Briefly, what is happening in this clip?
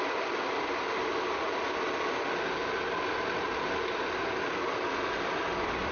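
Chaoba 2000 W hair dryer running.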